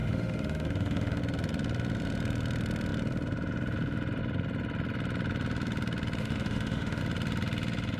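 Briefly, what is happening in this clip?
Single-cylinder Kubota ZT155 diesel engine of a two-wheel walking tractor running steadily under load, while its mud-caked wheels churn through deep mud in a rice field.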